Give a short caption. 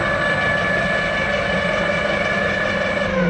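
WMW BT10/2 drill press's electric motor and variable-speed belt drive (CVT) running at its highest spindle speed with a steady whine.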